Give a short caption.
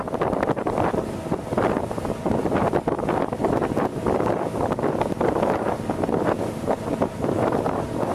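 Wind buffeting the microphone on a moving open motorboat, a loud steady rushing with the boat's running noise beneath it.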